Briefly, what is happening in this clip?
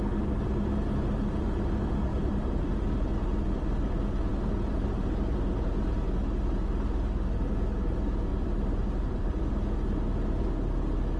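Airbus H125 (AS350 B3e Esquilo) helicopter, its Arriel 2D turboshaft engine and rotor running steadily: a constant low drone with several steady tones held over it.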